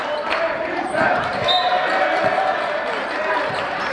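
A basketball dribbled on a hardwood gym court: a few separate bounces, unevenly spaced, with people's voices in the gym around them.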